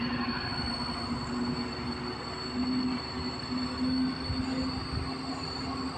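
A heavy lorry's engine droning on a hill road, its note wavering and swelling, over a steady high-pitched whine.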